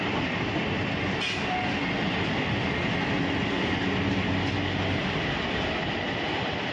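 WDM-3A diesel-electric locomotive close by, its ALCO V16 diesel engine running as a steady drone with a low hum underneath. There is a single brief metallic clank about one and a half seconds in.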